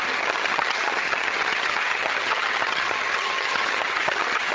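Wedding congregation applauding: many people clapping steadily at an even level.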